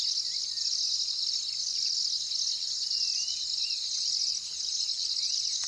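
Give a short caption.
Dense chorus of night insects such as crickets, a high-pitched trilling that pulses steadily without a break, with faint short chirps over it.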